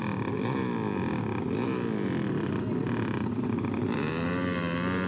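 Motorcycle engines revving, the throttle blipped again and again with the revs falling back each time. About four seconds in, one engine is held at steadier, slightly wavering revs.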